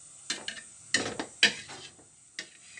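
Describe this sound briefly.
Metal spoon clinking and scraping against a stainless steel pot of boiling pork, as the foam is skimmed off the surface. The taps come in clusters.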